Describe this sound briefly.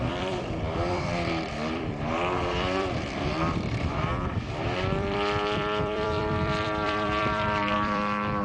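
A DA-120 twin-cylinder two-stroke petrol engine and propeller on a 104-inch Extra aerobatic RC model plane in flight. Its pitch sweeps up and down over and over, with two long steady high-power stretches.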